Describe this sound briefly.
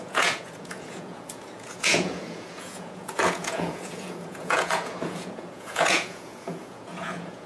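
Scissors snipping through fiberglass cloth around the edge of a set epoxy mould.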